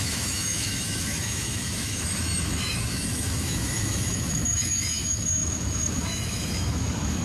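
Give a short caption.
Freight train rolling past close by: a steady low rumble from the cars, with steel wheels squealing high against the rails in several tones that come and go, and a few clacks.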